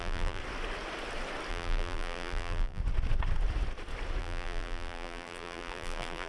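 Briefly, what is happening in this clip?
Steady rush of a shallow river running over stones, with a gusty low rumble of wind on the microphone.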